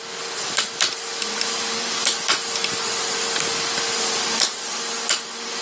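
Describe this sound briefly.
Sharp, irregular taps of a steel chisel cutting a joint in hardwood, over a steady workshop hum.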